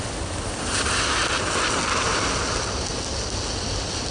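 Gold fountain firework fizzing as its fuse burns, then hissing steadily as it sprays sparks; the hiss turns higher-pitched about halfway through.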